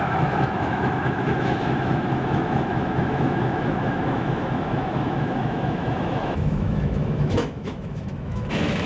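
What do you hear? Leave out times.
Düwag tram running along street tracks: a steady rolling rumble with a constant whine.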